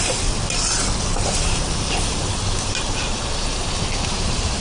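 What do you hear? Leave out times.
Shrimp sautéing in spiced oil in an iron karahi, sizzling steadily, while a metal spatula scrapes and clinks against the pan as it is stirred.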